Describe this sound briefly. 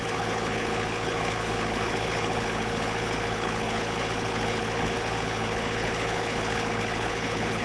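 John Deere 2630's four-cylinder diesel engine running steadily.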